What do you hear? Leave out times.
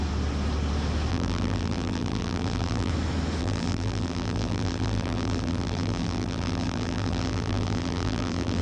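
Cessna 152's four-cylinder Lycoming O-235 engine and propeller running steadily in flight, with a loud rush of air, heard inside the cabin.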